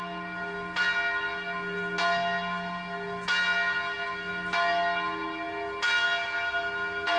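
A bell tolling at an even pace, seven strokes about a second and a quarter apart, each ringing on into the next.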